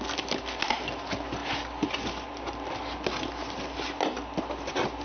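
A cardboard box and its packing being opened by hand: a string of sharp cracks, snaps and rips at uneven intervals, over a steady low hum.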